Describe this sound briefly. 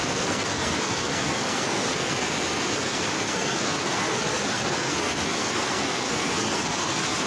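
Floodwater from an overflowing reservoir rushing fast down a rocky stepped spillway in white-water cascades: a steady, unbroken rush of water.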